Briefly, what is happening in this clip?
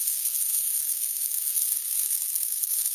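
Hand-held fireworks burning and spraying sparks, making a steady, high, hissing sizzle.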